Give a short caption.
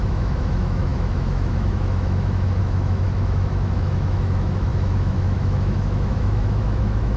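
Cessna 172's piston engine and propeller droning steadily, heard from inside the cabin.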